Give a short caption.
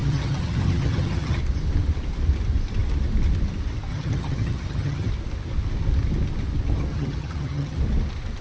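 Thunderstorm: rain falling with a deep, low rumble of thunder underneath that swells and eases.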